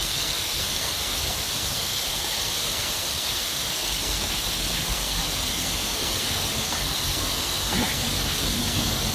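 Steady outdoor background noise with a constant hiss, growing a little rumblier about three and a half seconds in, and one brief voiced sound, like a short grunt or exhale, about seven and a half seconds in.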